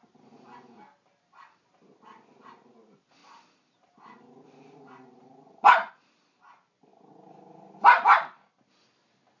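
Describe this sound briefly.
Small poodle growling low.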